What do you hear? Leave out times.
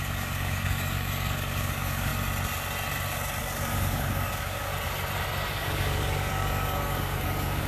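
Allis-Chalmers garden tractor's engine running steadily while it pulls a disc harrow through the dirt, growing louder as it comes closer.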